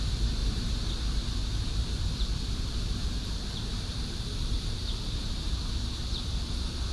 Xinzhou 2nd St., Xinwu Dist. - Birds and Cicada Sound
Next to the baseball field, Cicada cry, birds sound, traffic sound
Xinwu District, Taoyuan City, Taiwan, 26 July 2017